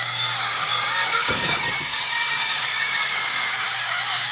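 Corded circular saw running steadily as it cuts through a sheet of plywood.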